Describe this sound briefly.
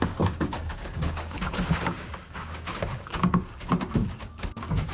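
Handling noise on a fibreglass fishing boat: dense knocks, clicks and clatter as a rod is moved and a fish box is opened and a fish handled, over a steady low hum and a rushing haze of wind and water.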